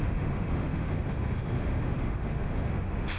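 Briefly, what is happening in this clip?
Road and wind noise from a moving vehicle, with wind on the microphone.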